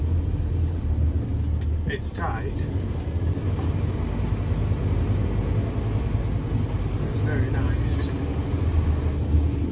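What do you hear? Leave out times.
Vehicle engine and road rumble heard from inside the cab while driving slowly along a narrow, winding lane.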